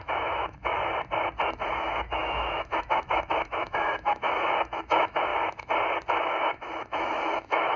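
XHDATA D-808 portable shortwave receiver hissing with band noise in upper-sideband mode while being tuned step by step up the 20-meter ham band. The hiss is cut by a short mute about three or four times a second, one for each tuning step; this is the DSP receiver's muting while tuning. A faint whistle of a weak carrier comes through briefly.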